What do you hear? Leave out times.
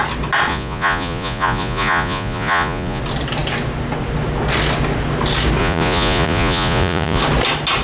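Hand tools and metal parts of a Yamaha 40 hp Enduro outboard clinking and knocking irregularly as it is reassembled by hand.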